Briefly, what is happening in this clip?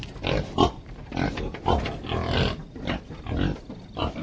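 Domestic pigs grunting over and over in short, irregular grunts.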